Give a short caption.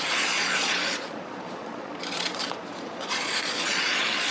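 Camillus pocket knife blade slicing through a sheet of paper in four long, hissing strokes, a paper-cutting test of the freshly sharpened edge. A few sharp clicks fall between the cuts.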